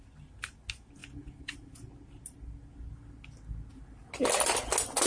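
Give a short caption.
Gloved hands handling a 3D-printed resin bullet mold and its cast lead bullet.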